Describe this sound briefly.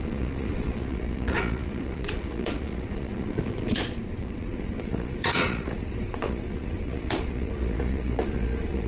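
Metal tongs clicking and knocking against the gas stove's grates as charred poblano peppers are turned over the flame, in scattered sharp taps.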